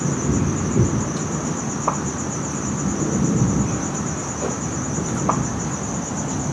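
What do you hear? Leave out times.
Crickets trilling steadily, with several low rumbles of distant thunder coming and going.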